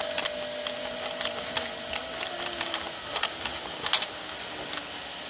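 Scattered clicks and taps of a metal ring-sizing tool being pushed onto and lifted off a 200-4R center support's stator shaft to size new Teflon sealing rings. A faint steady hum stops about two and a half seconds in.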